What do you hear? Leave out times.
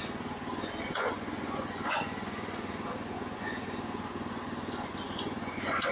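A small engine running steadily at a low idle, with several sharp metal clanks and knocks as a squared log is levered over with a turning bar on a bandsaw mill's bed.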